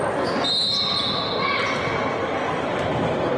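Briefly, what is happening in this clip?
Basketball game sounds in an echoing gym: a ball bouncing on the hardwood court, short sneaker squeaks, and the voices of players and spectators calling out throughout.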